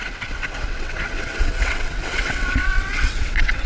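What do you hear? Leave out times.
Plastic sled sliding over snow: a steady scraping hiss over a low rumble, with a few faint clicks.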